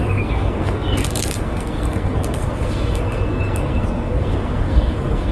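Outdoor ambience: a steady low rumble with a few sharp clicks about one and a half seconds in and faint bird chirps.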